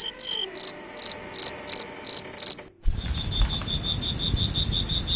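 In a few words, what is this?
insects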